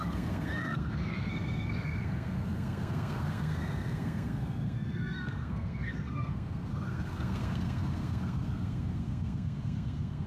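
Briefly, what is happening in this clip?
Vekoma Suspended Looping Coaster train running through its track overhead: a loud, steady rumble, with high cries rising and falling over it throughout.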